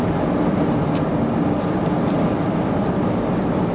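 Steady road and engine rumble inside a moving car's cabin, with a short high rustle about a second in.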